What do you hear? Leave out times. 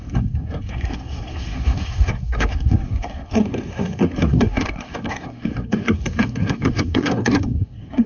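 Hands handling a Pro Boat Sonic Wake 36 RC boat's plastic hull and canopy hatch: scattered clicks, taps and knocks as the hatch is worked open, some sharper than others.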